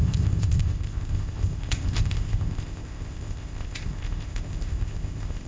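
Wood fire crackling: scattered sharp pops at irregular moments over a steady low rumble.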